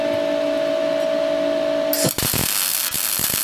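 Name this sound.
welding arc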